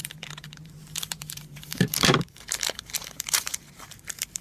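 Small plastic blind-bag wrapper crinkling and tearing as it is opened by hand, with one loud sharp rip about two seconds in.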